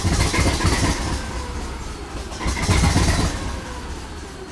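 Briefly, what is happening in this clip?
Diesel engine of a Northern Ireland Railways Class 450 'Thumper' DEMU, an English Electric four-cylinder unit, starting up after three years out of use and running with a deep, throbbing note.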